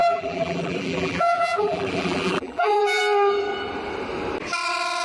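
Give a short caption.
Train horns sounding again and again in short clips cut one after another, each blast a steady chord that stops abruptly at the cut, with rail running noise between them.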